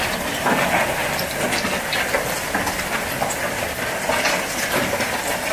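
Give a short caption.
Heavy hailstorm: hail and rain pelting down on a wooden deck and garden. A steady hiss of falling precipitation, dense with sharp ticks of hailstones striking.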